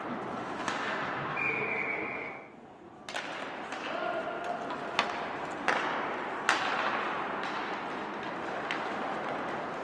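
Ice hockey rink during play: skates scraping on the ice and sharp cracks of sticks and puck, the loudest three about five, six and seven seconds in, echoing in the hall, with spectators shouting. The sound dips out briefly about three seconds in.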